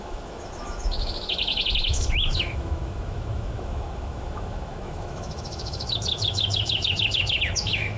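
A songbird singing two short songs a few seconds apart. Each is a fast run of high notes stepping down in pitch and ending in a quick downward flourish.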